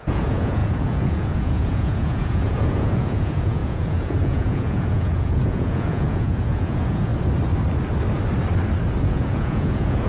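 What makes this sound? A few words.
rumble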